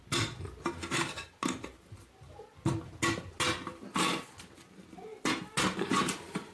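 Hand tool working at the lid of a tin-can coin bank to pry it open: a string of irregular sharp metallic clicks and scrapes, about a dozen, with a short lull a little past the middle.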